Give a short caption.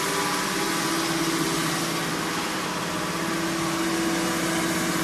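Double-stage vacuum transformer oil purifier running: the electric motors driving its vacuum pump and booster pump give a steady hum over a broad hiss.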